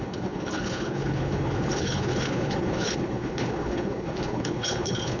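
White chocolate chips being picked out of a small glass bowl and dropped onto a cheesecake: scattered light clinks and clicks, several with a brief glassy ring, over a steady low hum.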